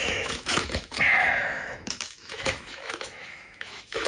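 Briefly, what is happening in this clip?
Plastic figure packaging being torn open by hand: crinkling plastic and a silver seal strip peeling off, with scattered sharp clicks and scraping.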